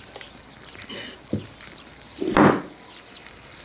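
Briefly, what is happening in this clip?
Kitchen knife chopping on a wooden cutting board.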